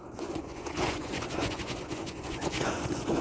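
Nylon webbing being worked through a slit in a plastic quick-release buckle with needle-nose pliers, against a canvas rucksack. It makes a continuous run of soft scrapes, rustles and small plastic clicks.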